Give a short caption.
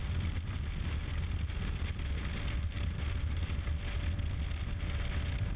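Steady wind rush buffeting the microphone over the low, even drone of the engine and tyres at highway cruising speed on a motorcycle, with a faint steady whine underneath.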